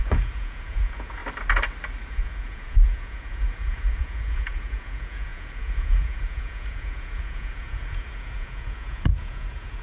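Low rumble of wind and handling noise on a GoPro action camera's microphone as it is carried, with a few soft knocks and one sharp click near the end.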